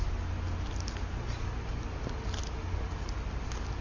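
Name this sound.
chewing lettuce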